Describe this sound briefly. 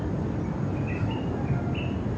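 Naked-faced spiderhunter calling: short, sharp notes come in scattered clusters with gaps between them. Under the calls runs a steady low rumble of city noise and a constant thin high-pitched tone.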